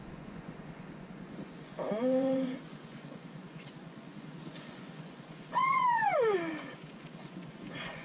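A woman's wordless vocal sounds while stretching out on a settee: a short hum about one and a half seconds in, then a louder, drawn-out sigh about five and a half seconds in that slides from high to low pitch.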